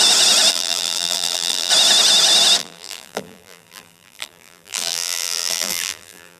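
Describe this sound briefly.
Cordless drill boring into a wooden stud with a one-inch self-feed bit. It starts with a few short bursts.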